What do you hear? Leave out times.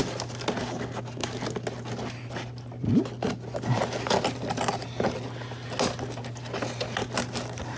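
Clear plastic tape and fasteners being peeled and torn off the cardboard backing of a doll box: irregular crinkling, tearing and sharp snaps.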